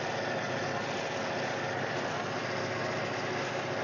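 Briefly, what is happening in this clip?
MP15DC diesel locomotive's engine running steadily, heard from inside the cab as an even, unchanging drone.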